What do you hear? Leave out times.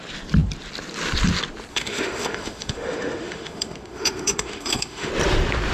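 Tree-climbing spikes and strap gear knocking and clinking against a tree trunk as a climber works his way down: scattered sharp clicks and knocks.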